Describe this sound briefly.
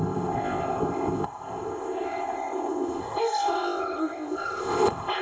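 British passenger trains, among them Class 172 diesel multiple units, sounding their horns one after another, two notes of differing pitch in turn. Long blasts come first.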